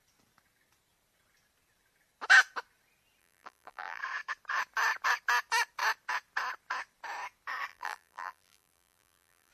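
Red junglefowl hen calling, a hen call used as a hunting lure. There is one loud squawk about two and a half seconds in. About a second later comes a run of quick, evenly spaced clucks, about three or four a second, lasting about five seconds.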